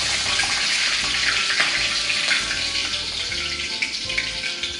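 Hot oil sizzling and crackling steadily in a wok around a piece of deep-fried pig's face as it is lifted out with metal tongs.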